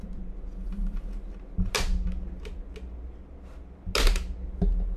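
Plastic display bezel of a Lenovo Y50 laptop being lifted off the screen, with two sharp plastic snaps, about two seconds in and about four seconds in, as its clips let go, and a few lighter ticks between.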